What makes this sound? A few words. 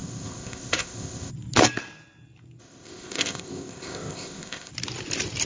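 air rifle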